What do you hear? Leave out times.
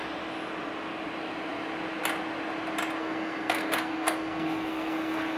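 HYSapienta air fryer oven's fan running with a steady hum, its cooking cycle ended.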